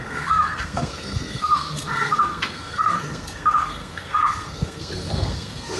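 A bird calling: about eight short, separate calls, roughly one a second, stopping about four and a half seconds in.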